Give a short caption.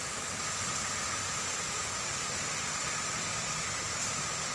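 Floodwater pouring over a concrete spillway in a steady rush, with a vehicle engine idling low underneath.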